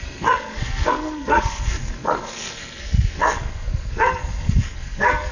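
A dog barking repeatedly, about seven short barks at uneven intervals.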